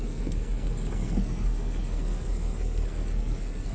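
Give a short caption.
Heavy rain falling on a moving car's roof and windscreen, heard from inside the cabin as a steady hiss over the low rumble of the car's engine and tyres on the wet road.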